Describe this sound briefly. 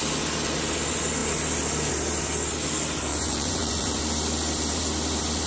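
An engine idling steadily.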